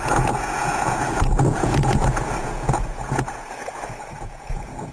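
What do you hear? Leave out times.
Ocean water rushing and splashing.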